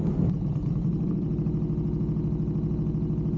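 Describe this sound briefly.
Motorcycle engine running steadily at cruising speed, heard from the rider's seat.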